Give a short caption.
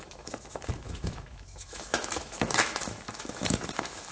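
Crunchy dyed powder blocks being squeezed and broken apart by hand, crumbling into powder with an irregular run of crackles and several louder crunches.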